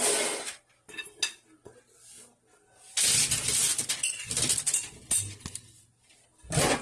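Seasoned potato chunks tumbling out of a glass bowl onto a parchment-lined baking sheet, with clinks of the bowl and a spoon. It comes in three bursts of rattling and sliding, the longest in the middle.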